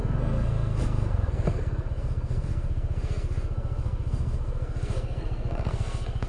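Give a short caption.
Honda ADV 160 scooter's single-cylinder engine running steadily while it is ridden off-road, with rattling and scraping from the bike over rough ground.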